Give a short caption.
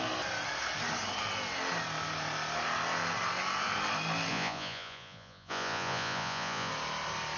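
Makita circular saw spinning up with a rising whine and cutting into a pressure-treated 4x6 timber, running steadily under load.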